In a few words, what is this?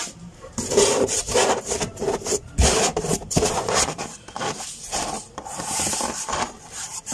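wood scraping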